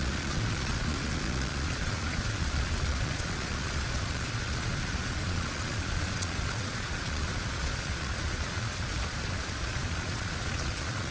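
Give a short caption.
Steady rain falling, over a continuous low rumble.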